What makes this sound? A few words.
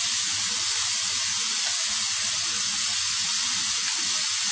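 hiss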